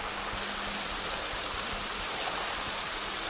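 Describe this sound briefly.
Small waterfall spilling over sandstone ledges into a shallow pool.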